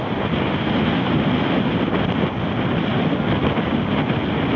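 Strong wind buffeting the microphone aboard a sailboat heeling under sail, steady and loud, with the rush of choppy water along the hull beneath it.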